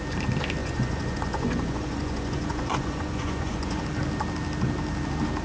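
Domestic cat chattering at the sight of birds: soft, irregular clicking of the jaw, with one sharper click about two and a half seconds in.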